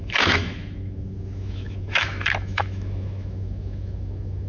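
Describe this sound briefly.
Plastic boxes of carbide lathe inserts being handled and swapped in a drawer of insert boxes.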